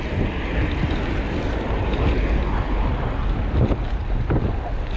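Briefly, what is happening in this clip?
Wind buffeting the microphone, a loud, steady rumble with no pauses.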